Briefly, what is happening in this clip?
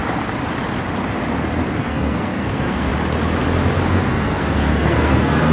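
Road traffic going by and growing louder.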